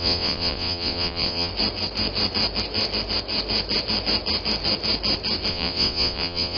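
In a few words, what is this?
insect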